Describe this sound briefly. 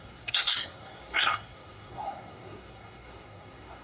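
Cockatiel chattering in short chirps and squawks, some sliding downward in pitch. A few calls come spaced apart.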